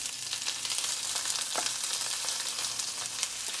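Chopped peppers, onions and celery frying in hot oil in a large cast iron pan: a steady, crackling sizzle.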